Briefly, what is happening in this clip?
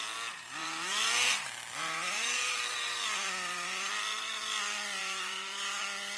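Tamiya TG10 Mk1 radio-controlled car's small two-stroke nitro engine revving up and down again and again as the car is driven.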